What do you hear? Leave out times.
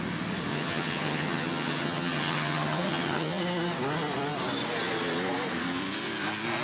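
Several twin-shock motocross motorcycles racing past one after another, their engines revving up and down repeatedly as they accelerate and shift.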